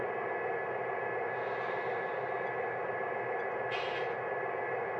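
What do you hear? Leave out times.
Lionel O-gauge F3 diesel locomotive set running on the track.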